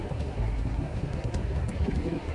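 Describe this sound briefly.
Boat motor running at no-wake idle speed.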